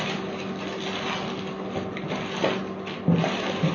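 Rustling and a few light clicks of small plastic jewellery packets being handled, over a steady low hum.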